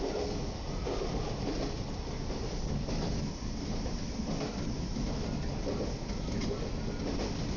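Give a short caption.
Electric train running along the track, heard from inside the car: a steady rumble of wheels on rail, with repeated clacks as the wheels pass over rail joints.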